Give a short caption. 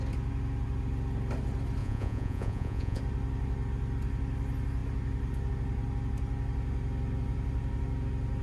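Kohler 20 kW air-cooled natural-gas standby generator running steadily, muffled by its own sound enclosure and an added noise-reduction box with the lids shut: a low, even engine hum.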